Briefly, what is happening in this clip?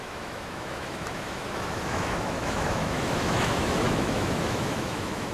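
Sound of ocean surf.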